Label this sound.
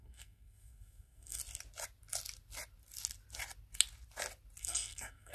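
slime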